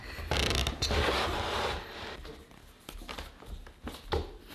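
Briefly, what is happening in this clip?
Noodle dough being kneaded and worked by hand on a floured wooden board: pressing, slapping and scraping.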